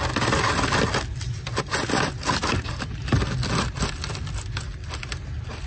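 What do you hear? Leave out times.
Plastic cabin air filter cartridge scraping and knocking against its housing behind a 2001 Honda Civic's glovebox as it is worked loose and slid out, with scattered clicks and a couple of sharper knocks. A steady low hum runs under it.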